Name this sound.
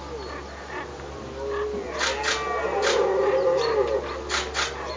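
red deer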